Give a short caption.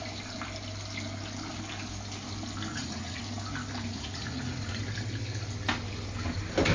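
Water running into a Samsung front-loading washing machine as it fills, a steady hiss over a low hum.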